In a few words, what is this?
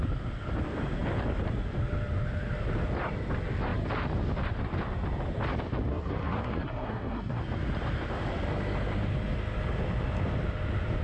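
scooter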